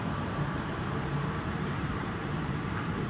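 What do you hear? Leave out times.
A train passing close by at speed: a steady loud rumble and wheel-on-rail noise.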